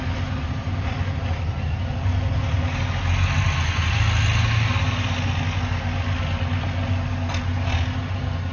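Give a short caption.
Caterpillar hydraulic excavator's diesel engine running steadily under load while it digs.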